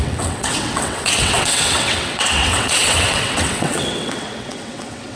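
Table tennis rally: the ball clicking off the rackets and the table in quick succession, a few hits a second. The hits stop about four seconds in, when the point ends.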